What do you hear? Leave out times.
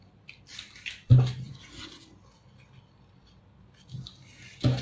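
Rustling and light scraping of paper leaves and rolled-paper tubes being handled and pressed into place, broken by short taps.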